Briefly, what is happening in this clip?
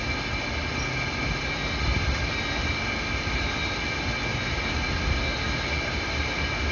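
Clatter and knocks from handling an opened inverter welder's metal case and parts on a workbench.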